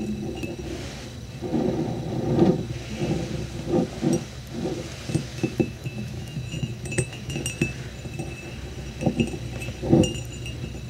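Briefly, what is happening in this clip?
Fingernails tapping and handling a dimpled glass beer mug on a wooden desk: quiet clicks and clinks, some with a brief glass ring.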